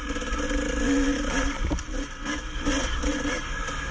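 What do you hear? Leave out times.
Dirt bike engine running under load, its pitch rising and falling again and again as the rider throttles on and off along the trail, over a heavy low rumble with some clatter from the bike.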